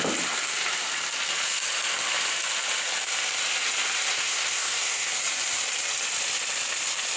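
Bacon and tomato sauce sizzling steadily in a hot frying pan while a wooden spoon stirs them, with a short knock at the very start.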